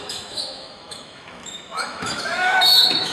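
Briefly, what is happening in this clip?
A basketball being dribbled and bounced on a hardwood gym floor, with players and coaches shouting. The sound echoes in a large hall.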